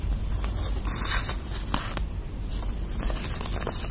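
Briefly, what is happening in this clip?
A freshly sharpened knife blade slicing through paper in short, irregular strokes, each a brief tearing hiss.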